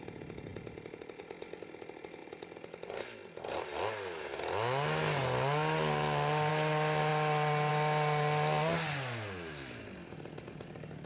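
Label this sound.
chainsaw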